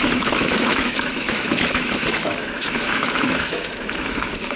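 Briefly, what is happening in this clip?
Mountain bike being ridden over a rocky trail: a steady rolling, rattling noise with many sharp knocks.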